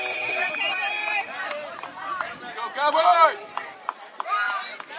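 Scattered voices calling out across an outdoor sports field, loudest about three seconds in. A steady high tone lasting about a second and a half sounds near the start.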